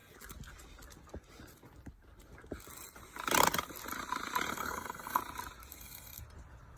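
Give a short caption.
Footsteps and scuffing on stone paving while walking.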